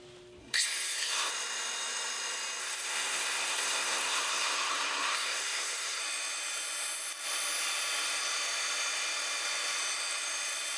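Bandsaw cutting thin strips from a laminated wood board, heard at five times actual speed, so the cutting noise is high-pitched with a whine and no low end. It starts about half a second in and dips briefly partway through.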